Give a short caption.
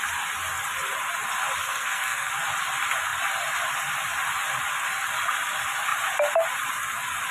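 Steady sizzling hiss from a steel kadai of chopped fenugreek, spinach and dill leaves cooking down.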